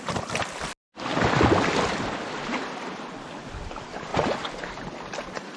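Sea water washing among shoreline rocks, with wind buffeting the microphone. The sound cuts out briefly just after half a second in, then comes back with a louder surge, and a few light knocks are heard.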